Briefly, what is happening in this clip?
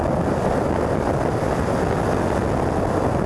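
1959 Triumph TR3a's four-cylinder engine running steadily under load at speed, mixed with wind rushing over the open cockpit.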